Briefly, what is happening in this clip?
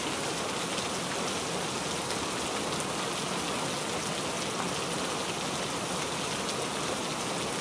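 Steady rain falling: a dense, even hiss of many drops that keeps up without a break.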